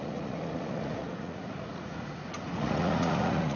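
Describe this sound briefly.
Jeep Cherokee 4x4 engine revving as it drives through a shallow pond, its wheels sending up loud splashing water.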